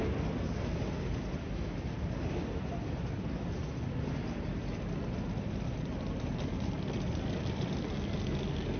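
Steady city street noise with a low rumble of vehicles, a little louder just at the start.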